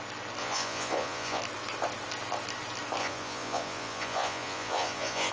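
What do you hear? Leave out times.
Mixed-breed dog chewing a mouthful of ham sandwich and licking its lips.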